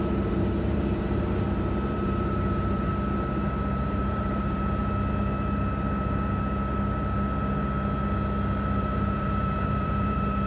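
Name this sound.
fire truck engine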